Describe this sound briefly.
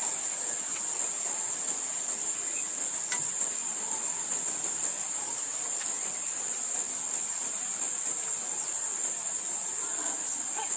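Steady, high-pitched chorus of insects shrilling in the surrounding forest.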